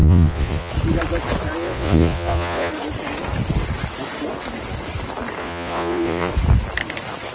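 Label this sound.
skis on snow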